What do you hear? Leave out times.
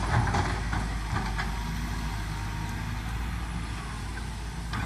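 Kobelco SK200 tracked excavator working: its diesel engine runs steadily under hydraulic load as the boom swings and the bucket digs.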